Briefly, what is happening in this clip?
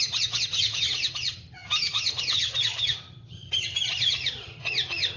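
Lutino Indian ringneck parakeet squawking.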